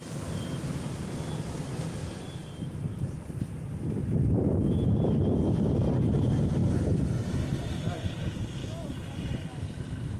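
Steady rumbling noise of fire apparatus running at a working building fire, with hoses spraying; it grows louder into a rushing stretch in the middle, and a thin high tone comes and goes early on. A voice starts near the end.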